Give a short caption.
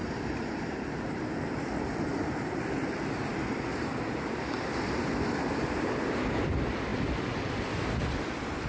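Ocean surf breaking and washing up the sand in a steady rush.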